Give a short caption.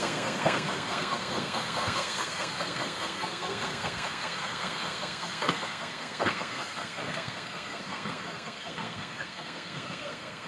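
Railway passenger coaches rolling away over the track, with occasional sharp wheel clicks over rail joints and a steady hiss, the sound fading as the train recedes.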